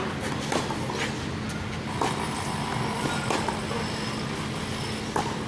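Tennis balls struck by rackets in a baseline rally on a clay court: four sharp hits, one every one and a half seconds or so, over a steady background hum.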